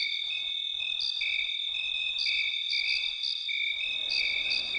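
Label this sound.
cricket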